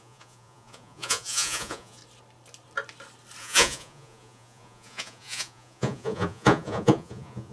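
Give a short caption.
Adhesive transport tape being peeled off a 3D printer's side panel: repeated short ripping tears with pauses between them.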